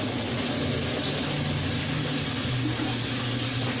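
Water running steadily from a kitchen tap into the sink while hands are washed under it.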